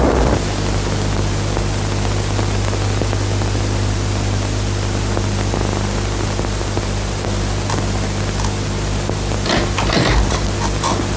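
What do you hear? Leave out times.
Steady hiss and low hum of an old film soundtrack.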